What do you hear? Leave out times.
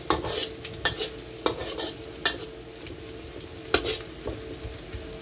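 Metal spatula scraping and knocking against a wok at irregular moments, stirring sliced shallots and garlic as they sauté in oil, with a soft sizzle underneath.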